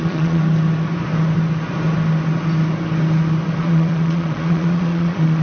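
Claw machine humming steadily with a low, constant tone.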